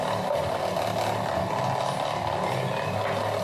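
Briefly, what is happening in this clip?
Disc sander driven by an old electric fan motor, running with a steady hum.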